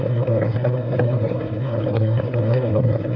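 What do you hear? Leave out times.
Steady rumbling noise of a mountain bike on wide 27.5+ tyres rolling over rocky dirt singletrack, heard through a handlebar-mounted camera, with scattered sharp clicks from stones and rattling parts.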